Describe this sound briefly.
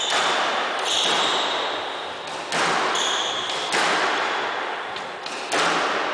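Squash rally.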